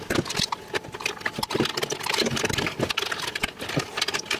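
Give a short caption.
Irregular clicks, taps and knocks from the parts of a Dyson Airblade hand dryer being handled and worked loose during disassembly.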